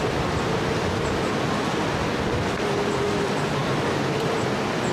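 Steady outdoor ambient noise with a faint on-and-off hum, and one faint click a little past the middle.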